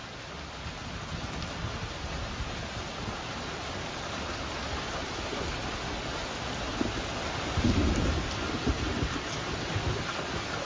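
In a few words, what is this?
rain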